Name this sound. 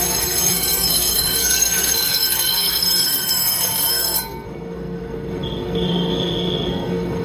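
station bell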